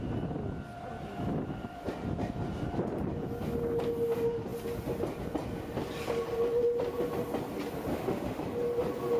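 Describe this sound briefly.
A Meitetsu electric train passing close by, its wheels clattering over the rail joints. A steady tone sounds through most of the pass.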